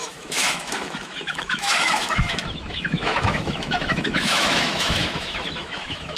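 A pen of young Buckeye and Wyandotte bantam chickens clucking, with three louder bursts of noise among the calls.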